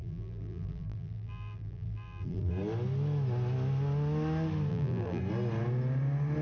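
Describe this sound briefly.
Car engine heard from inside the car.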